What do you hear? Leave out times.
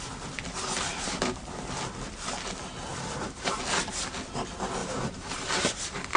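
Plastic bags rustling as food packets are handled on a table.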